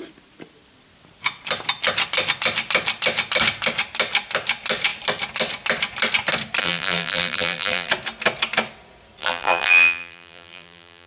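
Rapid, even taps at about five a second on a wooden block, driving a steel ball bearing down onto the shaft of a drill chuck held in a steel angle-iron jig. Near the end comes one loud metallic clank with a short ringing tone.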